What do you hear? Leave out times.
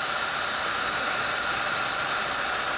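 Steady, even hiss of cabin noise inside a Zenair CH-300 light aircraft on final approach, engine, propeller and airflow blended without a distinct beat.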